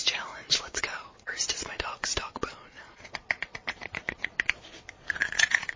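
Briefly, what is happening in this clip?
Close-miked ASMR eating.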